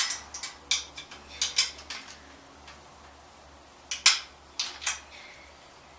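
A small metal assembly wrench clinking and clicking against bolt heads and a patio table's metal frame as the bolts are tightened. A quick run of sharp taps lasts about two seconds, and a second, louder cluster of clinks comes about halfway through.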